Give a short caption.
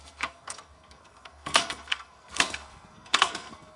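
1980 Honda XL100 single-cylinder four-stroke being kick-started cold with the choke on.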